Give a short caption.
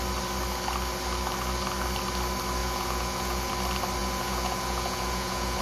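Nespresso Vertuo capsule machine brewing: the pump and the spinning capsule run with a steady hum over a fast low pulsing, and coffee pours in a thin stream into a ceramic mug.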